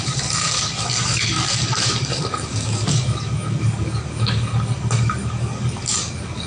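A small plastic bag crinkling as it is handled, then eating sounds with a few sharp clicks of cutlery against the plate. The loudest click comes about three seconds in.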